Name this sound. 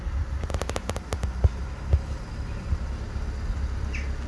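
outdoor ambience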